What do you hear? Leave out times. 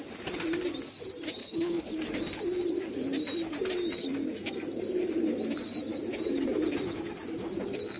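Many domestic pigeons cooing at once, their overlapping calls forming a continuous low chorus, with a thin high-pitched chirping running above it.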